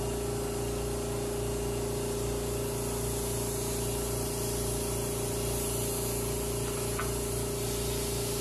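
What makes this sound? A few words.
air compressor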